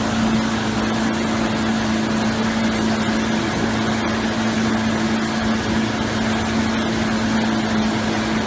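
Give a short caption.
Motorboat engine running at a steady speed while towing, a constant hum under the rush of water and wind.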